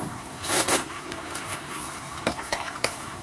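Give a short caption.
A small clear plastic container and its lid being handled on a tabletop: scattered light clicks and taps of plastic, some in quick pairs, with faint handling rustle between.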